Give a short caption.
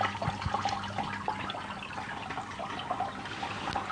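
Water trickling and splashing in a running aquarium, heard steadily with a faint low hum underneath.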